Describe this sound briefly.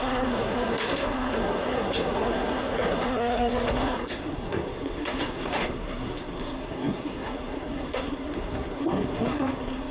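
Laundry being handled at a stacked front-load washer and dryer: scattered soft clicks and knocks from the drums and doors as clothes are pulled out and moved.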